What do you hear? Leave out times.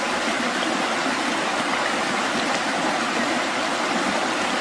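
Rushing stream flowing over rocks: a steady, even rush of water.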